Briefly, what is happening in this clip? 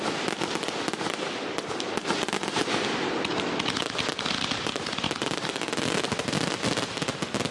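Aerial fireworks firing in a rapid, unbroken barrage, with many bangs following close on one another.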